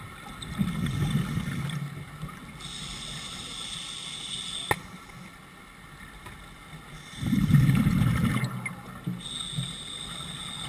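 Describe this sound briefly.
Scuba diver breathing through a regulator underwater: a hiss with a thin whistle on each breath in.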